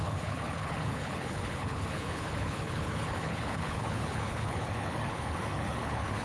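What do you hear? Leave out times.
John Deere 450CLC hydraulic excavator's 12.5-litre PowerTech diesel running steadily while the boom and arm are worked.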